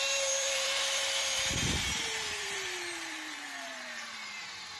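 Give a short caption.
Makita electric sheet-metal shear running with no load.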